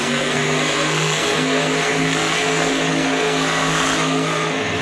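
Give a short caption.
Race Ace monster truck's engine revving hard while it spins donuts on the dirt floor.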